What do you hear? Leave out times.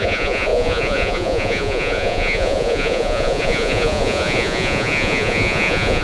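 A distant station's single-sideband voice coming through the speaker of a Xiegu G90 HF transceiver on 17 meters. It is thin and garbled, heard over steady band noise.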